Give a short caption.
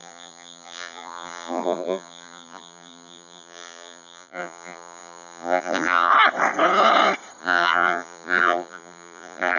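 Six-week-old mastiff puppies growling and yapping as they play.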